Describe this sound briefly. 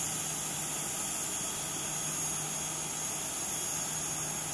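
Airbus A320 jet engines running steadily at low power: a continuous rush with a thin high whine over it and a low hum underneath.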